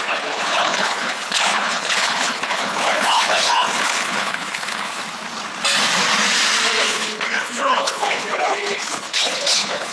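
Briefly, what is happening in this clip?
Ice skate blades scraping and carving on the ice throughout, with sharp clicks and knocks of hockey sticks on the puck and ice.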